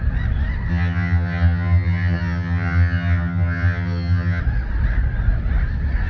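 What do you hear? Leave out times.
A large flock of birds calling, with many short calls overlapping continuously over a steady low rumble.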